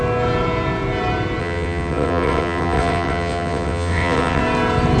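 Church bells ringing, several overlapping tones struck again and again and left to ring on, echoing off the surrounding buildings.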